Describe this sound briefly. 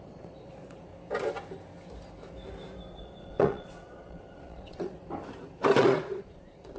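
Knocks and clatter from hands handling a fish tank's lid: a few separate sharp knocks.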